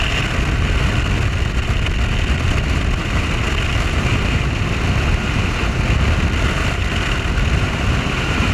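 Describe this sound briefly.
Mercury OptiMax 150 two-stroke V6 outboard on a Nitro 882 bass boat running steadily at cruising speed, mixed with a steady rush of wind and water as the hull planes.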